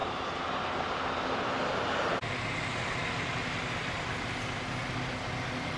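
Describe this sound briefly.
Road vehicle noise.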